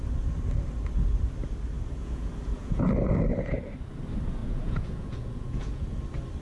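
Low, steady rumble of handling and wind noise on a handheld camera's microphone as it is swung around, with a brief louder bump about three seconds in.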